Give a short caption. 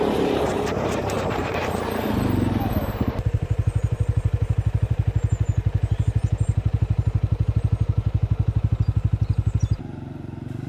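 CFMOTO ATV engine running under way over a rough dirt track, heard from the rider's seat.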